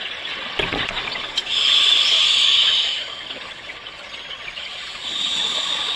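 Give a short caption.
A scuba diver breathing through a regulator underwater.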